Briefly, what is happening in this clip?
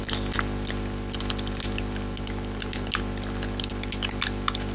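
Clear plastic crinkled and rubbed right against a clip-on lavalier microphone.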